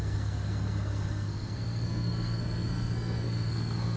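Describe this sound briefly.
Light aircraft's propeller engine droning steadily inside the cockpit.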